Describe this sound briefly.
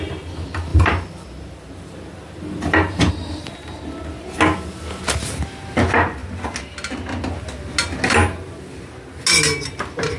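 Irregular clatter of hard kitchen objects.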